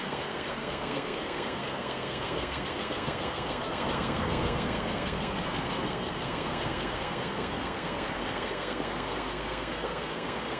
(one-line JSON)
{"title": "Minquan Rd., Guanshan Township - Cicadas and streams", "date": "2014-09-07 11:41:00", "description": "Cicadas sound, Traffic Sound, Very hot weather\nZoom H2n MS+ XY", "latitude": "23.05", "longitude": "121.15", "altitude": "259", "timezone": "Asia/Taipei"}